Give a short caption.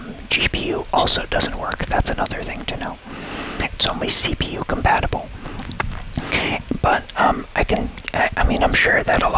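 A man whispering close to the microphone in continuous, unvoiced speech, with many small clicks between the words.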